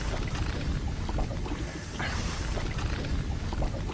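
Low, uneven rumble of wind buffeting the microphone in an open boat, with no clear pitched sound.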